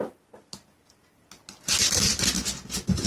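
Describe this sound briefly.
A Shih Poo's claws clicking and scrabbling on a vinyl kitchen floor as it dashes off.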